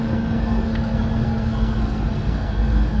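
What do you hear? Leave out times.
Optare Solo SR single-deck bus heard from on board.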